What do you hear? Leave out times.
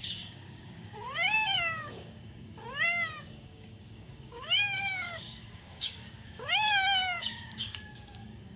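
Hungry stray cat meowing to beg for food.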